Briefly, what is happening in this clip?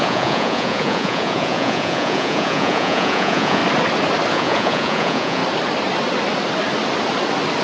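Fast mountain stream rushing over rocks and boulders: a steady, even rush of white water.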